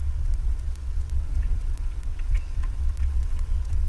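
Steady low rumble with a few faint, scattered clicks.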